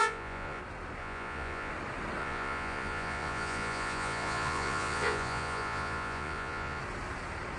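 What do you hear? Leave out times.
Diesel bus engine running steadily.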